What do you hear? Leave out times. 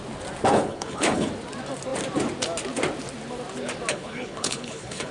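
Men's voices talking and calling out on an open football pitch.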